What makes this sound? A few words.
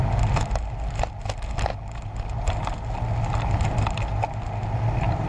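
bicycle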